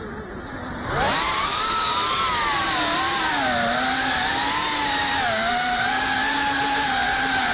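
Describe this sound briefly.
FPV quadcopter's brushless motors whining, the pitch wavering up and down with the throttle.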